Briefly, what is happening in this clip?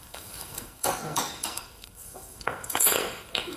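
Hammer striking the pin of a steel SC78 conveyor chain's master link to drive it out.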